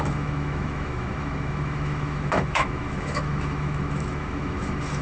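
Two sharp clacks about a quarter second apart, roughly two and a half seconds in, from a plumber handling green PPR water pipe and a plastic pipe cutter, with a few fainter clicks near the start. A steady low hum runs underneath.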